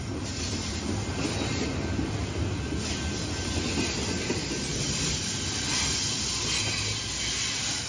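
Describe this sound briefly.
Double-stack intermodal container train rolling past: steady rumble of the well cars' wheels on the rails.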